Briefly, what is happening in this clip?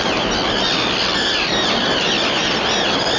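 Breeding colony of common terns calling.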